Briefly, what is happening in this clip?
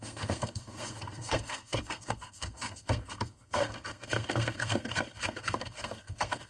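Irregular small clicks, taps and scrapes of hands handling a plastic welding helmet's shell and its auto-darkening filter frame while screws are being fitted.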